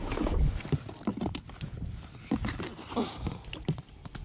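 Irregular knocks and clicks of fishing gear and wood on a small boat, several sharp knocks spaced about a second apart.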